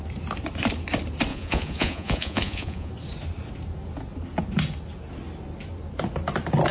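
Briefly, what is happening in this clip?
Scattered clicks and crackles.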